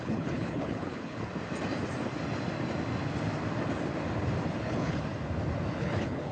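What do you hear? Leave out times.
Intermodal freight train of double-stacked containers and trailers on well cars rolling past: a steady rumble of steel wheels on the rails, with repeated clacking over rail joints and brief high wheel squeals.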